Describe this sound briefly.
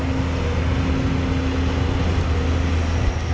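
JCB tracked excavator's diesel engine running steadily under working load as the machine swings and digs.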